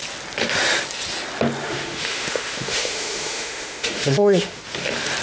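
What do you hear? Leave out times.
Hands kneading a sticky herb-filled dough in a plastic bowl: soft squishing and rubbing with scattered small knocks of the bowl.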